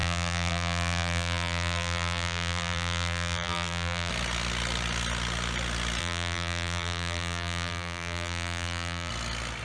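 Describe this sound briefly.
Two Massey Ferguson 260 tractors' three-cylinder diesel engines running hard under heavy load, hauling a loaded sugarcane trolley in tandem.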